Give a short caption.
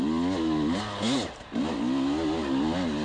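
Enduro motorcycle engine revving up and down continuously as the bike is ridden along a tight dirt trail.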